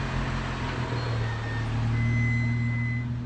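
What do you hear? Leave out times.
Jeep Wrangler engine running steadily at low speed, crawling along a trail, its low hum wavering a little in pitch.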